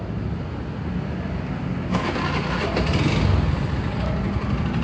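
Honda automatic scooter's single-cylinder engine running, turning suddenly louder and harsher about two seconds in. The scooter is being checked for a rough engine noise whose source is still being traced.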